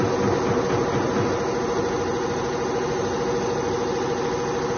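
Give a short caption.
Richpeace two-head CNC leather sewing machine stitching with both heads.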